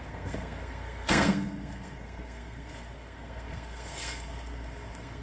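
Steel engine cover of an AGT QH12 mini excavator being shut: one loud metallic bang about a second in, with a short ring after it.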